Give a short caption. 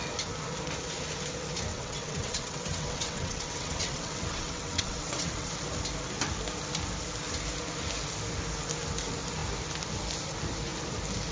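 Beef steaks sizzling and crackling steadily on a hot grill.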